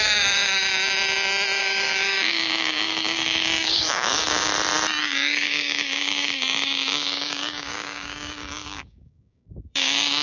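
Cox .049 two-stroke glow model engine with a propeller, running flat out with a high-pitched drone. It catches with a quick rise in pitch, then settles a little lower in a couple of steps. It fades out about nine seconds in and is heard again for about a second near the end.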